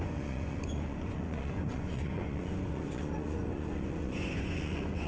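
Kintetsu express train running slowly along a station platform, heard from just behind the driver's cab: a steady low rumble with a constant hum and faint rail clicks. A brief high-pitched squeal comes in about four seconds in.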